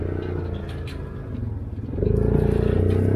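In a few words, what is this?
ATV engine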